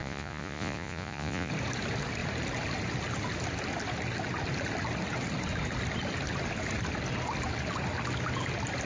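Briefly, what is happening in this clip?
Shallow creek flowing over rocks and a small riffle: a steady, even rush of rippling water.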